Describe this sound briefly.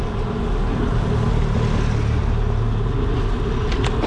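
Steady rumble of wind on the microphone and tyre-on-road noise from a bicycle riding along a paved avenue.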